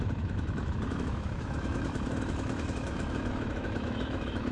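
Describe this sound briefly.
Enduro motorcycle engine running, its pitch rising and falling as the throttle is worked, over a steady low drone.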